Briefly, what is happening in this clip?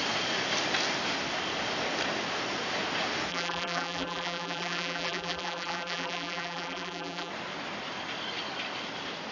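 R62A subway train running out of an elevated station.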